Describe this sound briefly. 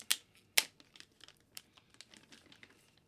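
Packaging being handled: crinkling and rustling with scattered sharp clicks.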